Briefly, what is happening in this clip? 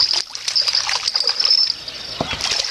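A hooked carp thrashing at the water surface while being played on a rod: irregular splashes and sloshing.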